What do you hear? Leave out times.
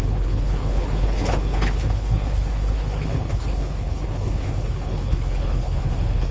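Truck engine running steadily, heard from inside the cab while the truck drives slowly over corn stubble: a continuous low rumble.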